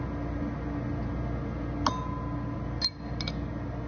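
A hammer tapping a steel pin punch to drive a roll pin into a roller bolt on a Ski-doo secondary clutch: a few sharp, ringing metal taps, one about two seconds in and three close together about a second later. A steady heater hum runs underneath.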